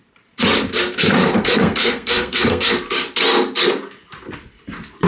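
Cordless drill-driver driving a screw through a box into a plywood wall, run as a quick series of short pulses, with one more short burst near the end.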